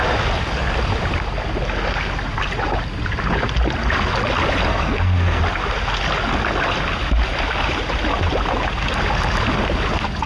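Kayak paddling: paddle strokes splashing and dripping in calm river water, with a single sharp knock about seven seconds in.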